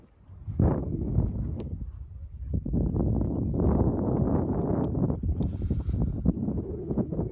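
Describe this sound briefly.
Wind buffeting the microphone in gusts: a rumbling rush that swells and drops.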